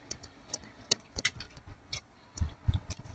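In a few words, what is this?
clicks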